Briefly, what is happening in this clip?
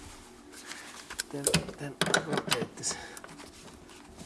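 Irregular clicks and knocks of a socket, extension and ratchet on a seat-rail bolt as it is worked loose.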